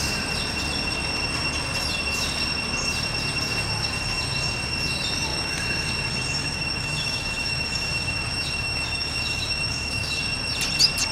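Outdoor ambience: a steady high-pitched insect drone over a low background rumble, with faint scattered short chirps.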